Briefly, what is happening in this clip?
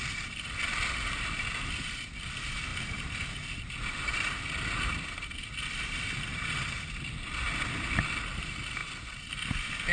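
Skis sliding and scraping over groomed snow on a downhill run, a continuous hiss that swells and eases gently from turn to turn, mixed with air rushing past the skier's body-worn camera.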